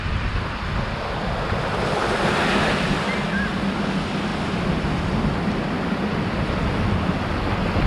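Wind buffeting the microphone over the wash of sea waves, the surf swelling louder about two and a half seconds in.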